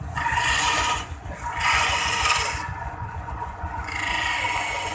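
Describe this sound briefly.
Wood lathe spinning a wooden spindle while a hand-held turning chisel cuts into it, giving scraping, shaving passes in several bursts over a steady low motor hum.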